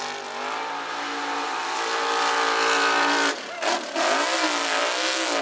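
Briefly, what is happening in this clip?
Mega truck's engine running hard at high revs.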